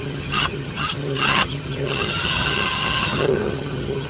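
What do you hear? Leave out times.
Cordless drill driving screws at a car's front license plate: a few short clicks and brief blips.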